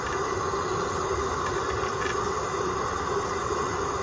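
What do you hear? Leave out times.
A steady mechanical hum that holds a constant pitch, with a faint high whine above it and a few faint clicks now and then.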